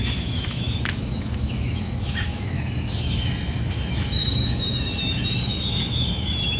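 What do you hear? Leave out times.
Small songbirds chirping and singing, with many quick high chirps and a few longer whistled notes, over a steady low background rumble.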